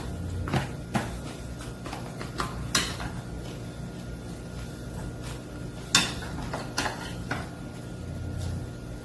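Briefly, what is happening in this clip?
Chopsticks clicking and tapping against ceramic side-dish plates and a lunchbox tray while food is picked up: scattered, irregular light clicks.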